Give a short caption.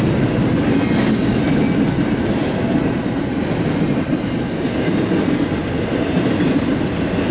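BNSF double-stack intermodal freight train rolling past: a steady rumble with clickety-clack of wheels over the rail joints from the container well cars and trailer flatcars.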